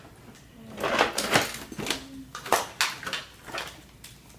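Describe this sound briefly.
Hard plastic parts of a Barbie camper van toy handled and shifted by hand: a run of clicks, knocks and short clatters.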